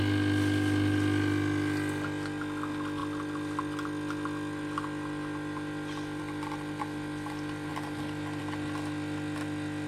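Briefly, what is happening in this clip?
Capsule espresso machine running its pump with a steady hum as it brews a cup.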